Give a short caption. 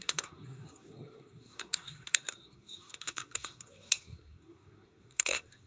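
Scattered light clicks and taps of a blue plastic threaded elbow fitting being turned by hand on the threads of a stainless steel check valve.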